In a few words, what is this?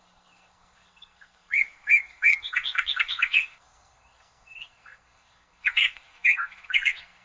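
bird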